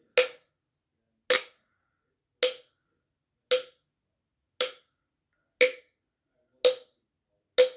Sound effects > Objects / House appliances
TOONImpt-Samsung Galaxy Smartphone, CU Wood Bonks, Humorous Nicholas Judy TDC
Humorous wood bonks.